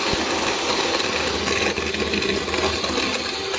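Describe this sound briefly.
Hand-held electric mixer whisking egg whites with sugar into a stiff meringue.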